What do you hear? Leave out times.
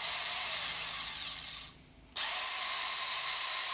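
Makita DPB181 18V cordless band saw running with a steady high whine.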